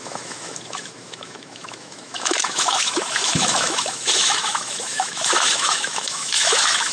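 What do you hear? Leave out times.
A hooked carp splashing and thrashing in the shallows as it is drawn into a landing net.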